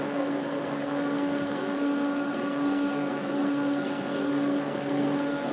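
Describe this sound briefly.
Steady hum and fan noise from powered bench test equipment: a constant drone with a few steady tones over a soft hiss, the lowest tone wavering slightly in level.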